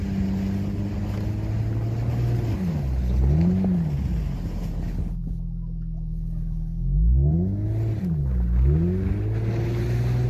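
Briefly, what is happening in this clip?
Infiniti FX35's 3.5-litre V6 engine revving up and falling back again and again, under load as the car ploughs through deep snow.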